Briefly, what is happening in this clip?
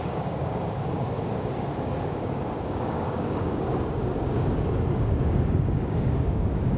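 Boeing 737 jet engines spooling up for takeoff: a high whine over jet noise that grows steadily louder.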